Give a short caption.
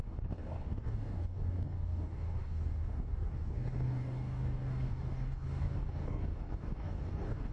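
Moto Guzzi Griso 8V SE's air-cooled V-twin engine running under way at road speed, heard from on the bike, with wind noise over it. The engine note steps up and down a few times as the throttle changes.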